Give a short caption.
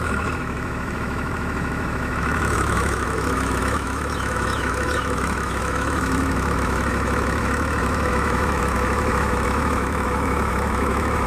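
Farm tractor's diesel engine running steadily as it hauls a trailer loaded with soil through soft, muddy ground.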